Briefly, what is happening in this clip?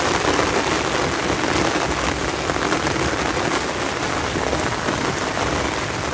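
Steady rain falling on bare, tilled earth and surrounding vegetation: an even, unbroken hiss.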